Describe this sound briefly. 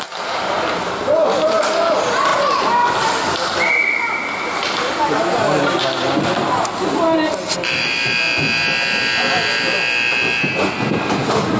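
Indistinct voices of spectators and players at an ice rink.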